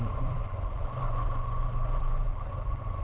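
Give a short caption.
Motorcycle engine running steadily while riding at low speed, its note rising and falling gently.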